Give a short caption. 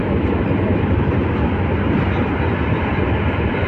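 A steady, even rumble of mechanical noise with no separate strokes or changes.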